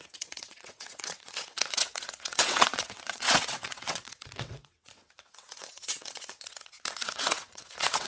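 Plastic and foil wrapper of a Panini Prizm basketball card pack being torn open and crinkled by hand, in irregular bursts of crackling with a brief lull about halfway through.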